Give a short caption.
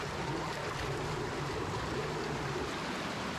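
Fast shallow creek water rushing and churning over rock close to the microphone, a steady, even rush with no pauses.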